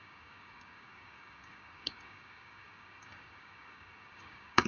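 Two clicks from a computer's input devices being worked at a desk, over faint room hiss: a light one about two seconds in and a sharp, much louder one near the end.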